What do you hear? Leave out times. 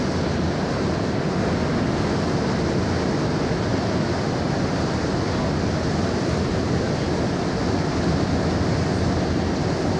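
Montreal Metro train on rubber tyres running at speed through a tunnel, heard from inside the car: a loud, steady roar of tyres and running gear.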